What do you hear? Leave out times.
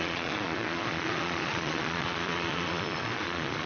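Dense road traffic: a steady mix of car and motorcycle engines and tyre noise from a busy multi-lane road.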